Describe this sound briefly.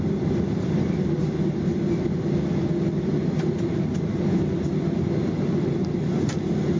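Inside the cabin of a Boeing 737-800 taxiing at idle thrust: a steady low rumble with an even hum in it, and a few faint ticks.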